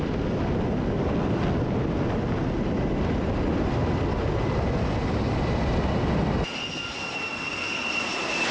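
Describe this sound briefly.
Steady turbine engine and airflow noise from inside an aircraft flying low over an aircraft carrier's deck, with a constant engine whine.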